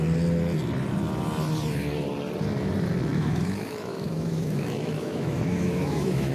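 Several dirt bike engines revving as the bikes race up the dirt track and pass close by, their pitch rising and falling with the throttle.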